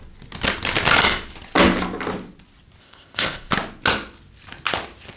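Tarot deck being shuffled by hand: a rustling rush of cards about half a second in, then a handful of short, sharp card snaps and taps at uneven intervals.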